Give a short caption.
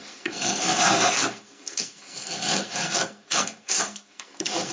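Antique drawknife being pulled in repeated strokes across a block of wood, each stroke a dry scrape as the blade peels off a curled shaving.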